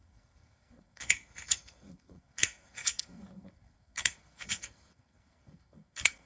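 Plastic crocodile snapper toy clacking its jaws shut, in four quick clusters of two or three sharp clicks about every second and a half.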